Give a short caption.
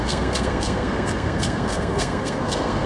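Thin metal rod poked and worked into chunky potting mix of bark and perlite in a plastic nursery pot, making a run of small crunching, scratching clicks.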